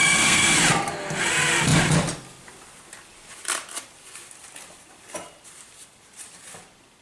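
Hinged 1.5 mm steel flaps of a tea box shelf being handled: a loud metal scrape with a sliding squeal as a flap swings, a sharp clank about one and a half seconds in, then faint clicks and light knocks as tea bags go into the compartment.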